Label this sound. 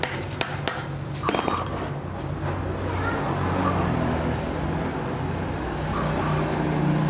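engine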